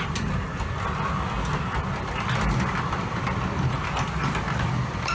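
OO gauge model diesel locomotive and its coaches running along the track toward the listener: a steady low hum from the running train that grows louder, with a few sharp clicks.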